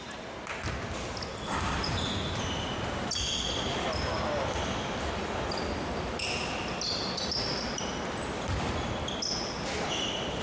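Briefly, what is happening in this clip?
Basketball game on a wooden gym floor: the ball being dribbled, sneakers squeaking and players calling out, echoing in a large hall.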